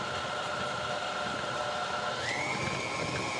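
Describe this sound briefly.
KitchenAid tilt-head stand mixer running, its motor whining steadily as the flat beater turns thick graham cracker cookie dough.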